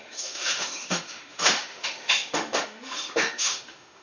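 Metal cocktail shaker tins and glassware knocking and clinking as a drink is built and the shaker is readied, a series of irregular sharp clinks.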